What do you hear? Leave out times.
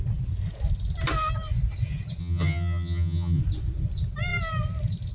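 Short, high animal calls like mewing, coming a few at a time in quick groups, with a few sharp clicks over a steady low rumble.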